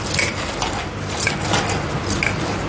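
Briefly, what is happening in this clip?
Wooden rolling pin rolled back and forth over taro leaves on a granite counter, giving a string of light clicks and knocks.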